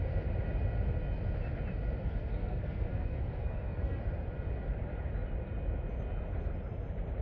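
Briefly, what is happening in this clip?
Freight train cars rolling past on the rails, a loud low rumble with rattle.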